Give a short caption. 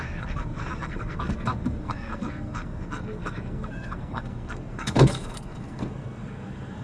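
A flock of mallards and domestic ducks quacking, with many short calls over a steady low rumble.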